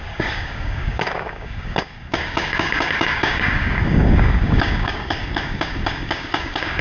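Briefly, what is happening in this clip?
Paintball markers firing: spaced single shots.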